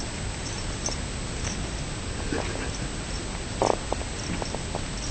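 A cat grooming herself: a few soft, short licking clicks of her tongue on her fur, the loudest a brief one a little after three and a half seconds in, over a steady faint hiss.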